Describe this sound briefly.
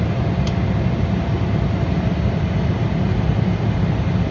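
Steady cabin noise of an Embraer ERJ-175LR in the climb after takeoff: a deep, even roar from its wing-mounted GE CF34-8E turbofans and the airflow, heard from a window seat over the wing, with a faint steady hum tone above it.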